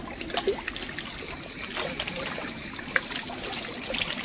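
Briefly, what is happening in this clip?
Small waves lapping and trickling against the rocks at the water's edge, with scattered light clicks.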